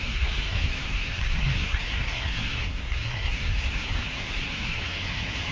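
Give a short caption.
Boeing 777 taxiing at idle power: a steady rushing jet noise over a deep, uneven rumble.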